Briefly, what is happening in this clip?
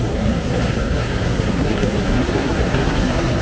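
Heavy storm surf: a wave's foaming swash rushes up the sand and washes around a microphone held at water level, a steady rushing hiss of moving water.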